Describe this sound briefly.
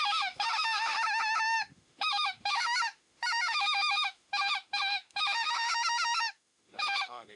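Handheld goose calls blown to lure geese, sounding quick strings of honks and clucks with short pauses.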